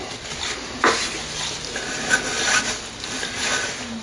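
Cloth rustling as a sword is slid and unwrapped from a black fabric sleeve, with one sharp tap about a second in.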